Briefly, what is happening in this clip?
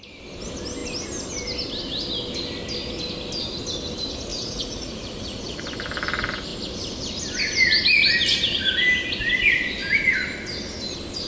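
Wild birds calling in forest.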